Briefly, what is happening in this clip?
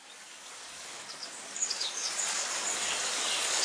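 Birds chirping in short bursts over a steady hiss, like a nature ambience track.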